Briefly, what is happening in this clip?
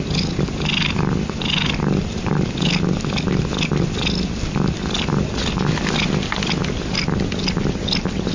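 Domestic cat purring noisily and steadily while it licks another cat's paw, with runs of short wet slurps from the licking over the purr.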